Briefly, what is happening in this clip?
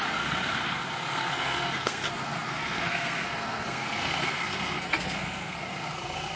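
Kubota M6040 tractor's four-cylinder diesel engine running steadily while pulling a disc harrow through loose soil.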